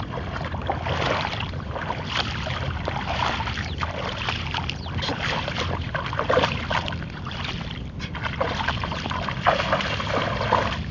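Shallow floodwater sloshing and splashing as bare feet wade through it and hands grope through the flooded grass: a run of small, irregular splashes.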